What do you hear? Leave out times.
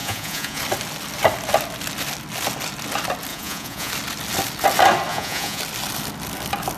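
Thin plastic food bag crinkling and rustling as hands open it and shake pieces out, with a couple of sharp clicks.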